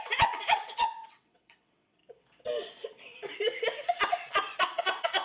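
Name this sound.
laughter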